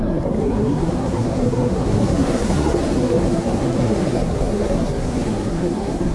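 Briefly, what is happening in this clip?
Wind buffeting an outdoor microphone: a steady low rumble with no breaks.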